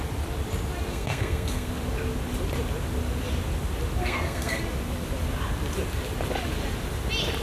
ул. Комитетский Лес, Королёв, Московская обл., Россия - kicking the ball on the playground
Boy is kicking the ball on the playground, children are screaming...
Recorded with Zoom H2n and Roland CS-10EM stereo microphone